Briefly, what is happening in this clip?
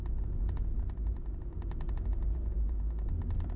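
A car pulling away from a stop and driving on, heard from inside.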